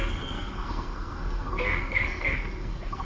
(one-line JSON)
{"title": "蓮華池藥用植物標本園, Yuchi Township - In the Plaza", "date": "2016-04-26 07:06:00", "description": "Frogs chirping, Birds singing", "latitude": "23.92", "longitude": "120.89", "altitude": "700", "timezone": "Asia/Taipei"}